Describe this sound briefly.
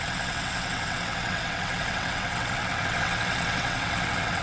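Massey Ferguson 4345 tractor's diesel engine running steadily under load while pulling a Vicon Haybob 300 to row up grass. It grows steadily louder as the tractor approaches.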